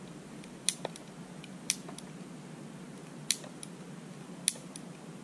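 Ruger Bearcat single-action .22 revolver's cylinder being turned by hand, one chamber at a time, each indexing with a sharp metallic click about once a second. Fainter ticks come between the clicks.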